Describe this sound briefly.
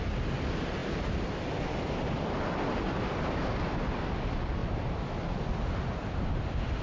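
Ocean surf breaking on a sandy beach, a steady rush of waves, with wind buffeting the microphone.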